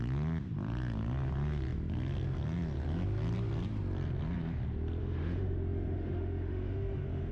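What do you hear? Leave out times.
Dirt bike engine being ridden, the throttle opened and closed so its pitch rises and falls over and over.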